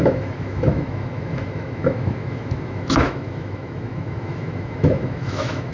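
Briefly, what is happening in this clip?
Chef's knife chopping through raw beetroot and knocking on a cutting board.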